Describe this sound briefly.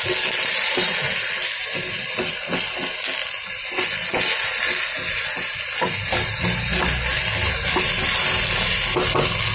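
Sliced ivy gourd frying in oil in a pan, sizzling with a steady hiss.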